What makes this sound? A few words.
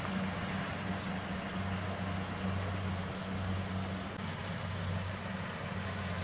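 engine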